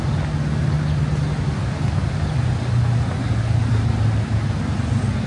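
A vehicle engine running with a steady low hum, its pitch dropping a little about halfway through.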